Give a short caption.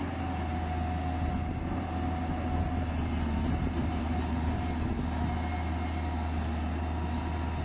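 JCB tracked excavator's diesel engine running steadily under working load as it digs and swings soil into a tipper truck.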